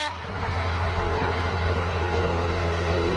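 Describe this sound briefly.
A Romanian CFR LDH diesel-hydraulic locomotive hauling a passenger train.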